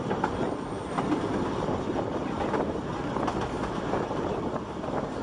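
Narrow-gauge Ffestiniog Railway carriages running along the line, heard from a carriage window: a steady rumble of wheels on rail with frequent irregular clacks.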